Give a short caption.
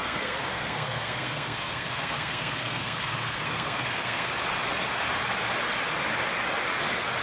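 Lionel O-gauge model trains running on FasTrack: a steady whir and rumble of the electric motors and wheels rolling on the track.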